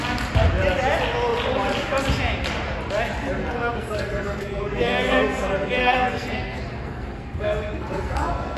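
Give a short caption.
Indistinct voices of people talking, echoing in a large indoor hall.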